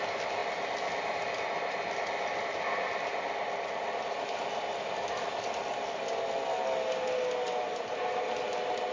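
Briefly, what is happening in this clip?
O-gauge model coal train of loaded hopper cars rolling past on three-rail track.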